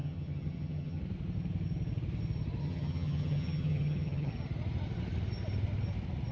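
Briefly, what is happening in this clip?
Several motorcycle engines running at low revs, with a crowd's voices over them.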